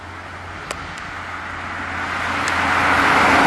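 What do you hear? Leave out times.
1956 Ford Fairlane Sunliner with its 292 cubic-inch V8 driving past at road speed.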